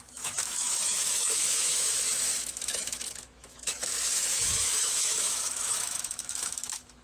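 Brother KH-260 bulky knitting machine carriage pushed across the needle bed twice, knitting Fairisle rows: a clattering mechanical rattle about three seconds long each time, with a short pause between passes and quiet after the second.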